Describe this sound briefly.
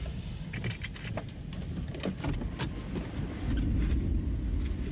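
A car driving past on a wet road.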